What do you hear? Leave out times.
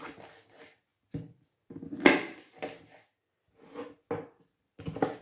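Kitchen knife cutting a red bell pepper on a bamboo cutting board: a few separate slicing strokes first.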